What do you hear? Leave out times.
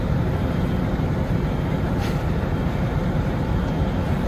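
Fire truck's engine running steadily, a low rumble under constant noise, as it powers the pump feeding the aerial ladder's water stream.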